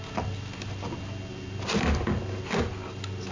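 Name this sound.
toy press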